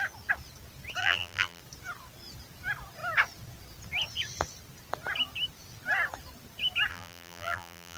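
Grey francolin calling faintly: a string of short, quick call notes, roughly two a second, with a sharp click about four and a half seconds in.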